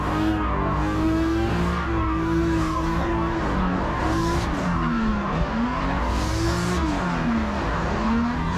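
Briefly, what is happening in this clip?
Drift car engine heard from inside the cabin, held at high revs with the note dipping and climbing again several times as the throttle is worked through the drift. Tyres squeal and skid in bursts over it.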